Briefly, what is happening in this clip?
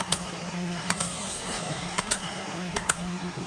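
Pneumatic brad nailer firing single sharp shots into pine boards, about a dozen in all.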